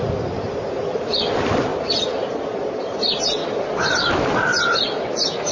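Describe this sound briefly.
Forest ambience of small birds chirping in short high calls, with about ten brief whooshing bursts, the loudest sounds, spread through it.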